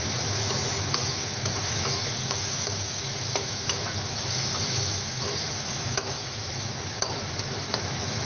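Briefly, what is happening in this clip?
Onion-tomato masala with spice powders frying in oil in a black kadai, sizzling steadily, while a steel spatula stirs and scrapes it, with scattered sharp clicks of the spatula against the pan.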